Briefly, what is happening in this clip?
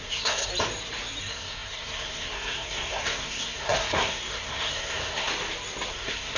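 A caged lovebird giving scattered short chirps and clicks, a dozen or so brief sounds spread out over a faint steady hiss.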